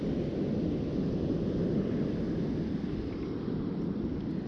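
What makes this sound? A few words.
surf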